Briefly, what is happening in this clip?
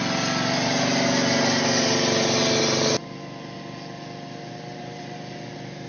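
Small engine of a truck-mounted mosquito fogger running steadily, growing louder as the truck approaches.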